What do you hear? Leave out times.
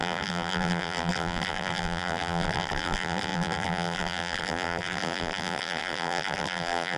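Dense, irregular crackle of countless tiny clicks heard underwater, the sound of snapping shrimp.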